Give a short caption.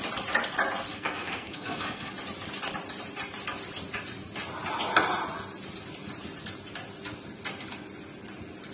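Battered chicken pieces deep-frying in hot ghee in an aluminium pan.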